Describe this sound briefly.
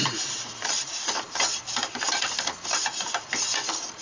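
Midwest Industries free-float handguard being spun by hand on the AR-15 barrel nut threads: a continuous run of irregular scraping and small clicks of metal threads turning.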